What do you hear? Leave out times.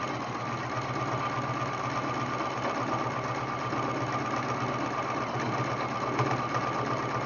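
Sewing machine running steadily as it free-motion quilts loops through a layered mug rug.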